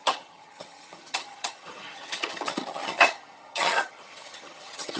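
Scattered light clicks and clatter of small plastic diamond-painting drill containers and trays being handled, sharpest about three seconds in, with a short rattle just after.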